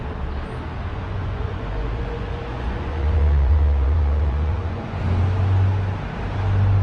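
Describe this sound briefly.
Road-traffic ambience with buses running nearby.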